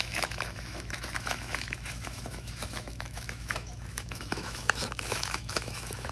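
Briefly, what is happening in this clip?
Yellow padded mailer and the cardboard inside it being torn open by hand: irregular crinkling, crackling and tearing of paper.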